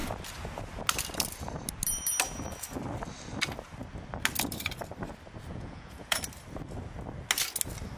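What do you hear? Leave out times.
Hatchet chopping firewood on a wooden stump: a string of sharp, irregular knocks as the blade bites into and splits the sticks.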